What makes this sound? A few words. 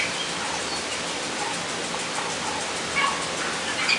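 bird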